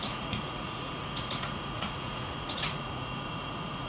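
Small cooling fan on a Radxa Rock 3A single-board computer running with a faint steady whine. A few soft clicks come in close pairs about every second and a half.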